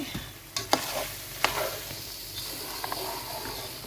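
A spatula stirring chickpeas (chana) in a steel pot on the stove, with a few sharp knocks against the metal over the sizzle of the cooking masala.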